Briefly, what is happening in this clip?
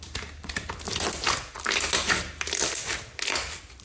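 Hands squeezing, pressing and stretching a large mass of clear slime mixed with glitter and sequins: sticky squelches and sharp little pops and crackles of trapped air, coming in clusters with a few short pauses.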